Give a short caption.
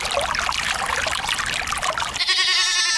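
A run of farm-animal calls: a horse gives a few short calls.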